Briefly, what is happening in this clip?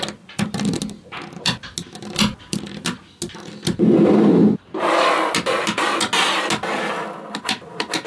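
Small magnetic balls clicking and clacking as rows snap together and are pressed onto a magnet-ball block and separated with a plastic card. Irregular sharp clicks come in quick rattling runs with short pauses between.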